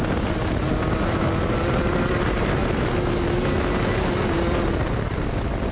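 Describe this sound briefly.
23 hp go-kart engine running hard through a lap, its pitch falling and rising as it slows for corners and accelerates out.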